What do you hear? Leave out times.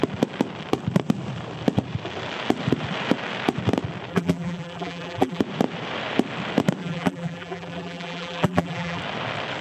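Starmine fireworks barrage: shells launched and bursting in rapid succession, a dense run of sharp bangs, over crackling that swells and fades in waves several times.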